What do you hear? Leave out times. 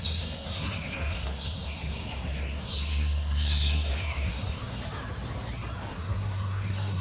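Several birds calling in a tree: many short high chirps and notes throughout.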